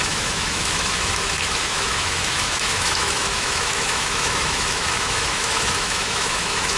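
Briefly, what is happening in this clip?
Steady rain falling, with many small drops ticking on surfaces.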